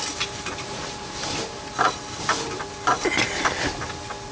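A few light clicks and knocks from hands handling things close by: one at the start, one about two seconds in and a couple around three seconds in, over a faint steady hum.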